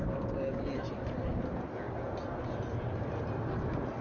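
Boeing 727's three Pratt & Whitney JT8D turbofans as the jet climbs away: a steady, loud low rumble of jet engine noise, with people talking nearby.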